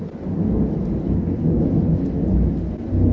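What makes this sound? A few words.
thunder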